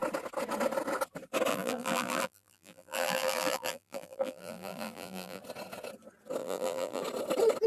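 Steel hand tool scraping and cutting wood in repeated strokes, notching the handle of a wooden ladle; the strokes break off abruptly a few times, and a brief falling tone sounds near the end.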